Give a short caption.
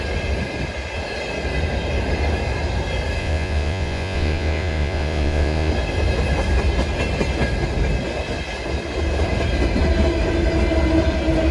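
Long freight train of open gondola wagons rolling past at speed.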